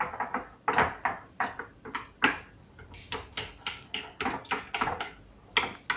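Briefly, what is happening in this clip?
Metal spoon scraping and clinking against a plate in quick, irregular strokes, folding thick mascarpone cheese and condensed milk together.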